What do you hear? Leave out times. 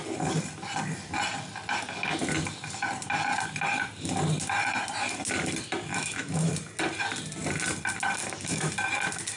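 Wooden spoon stirring mustard seeds as they dry-roast in a nonstick frying pan, the seeds scraping and rattling over the pan in quick, irregular strokes.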